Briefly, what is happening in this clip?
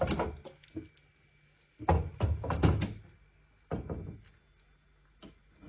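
A metal utensil clinking and scraping against a metal frying pan and a ceramic plate as pasta is lifted out and served.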